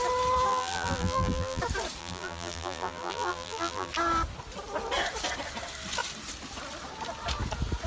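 Chickens calling: a long, level call held for about two seconds at the start, then a run of short clucks from the flock, with a few low thumps underneath.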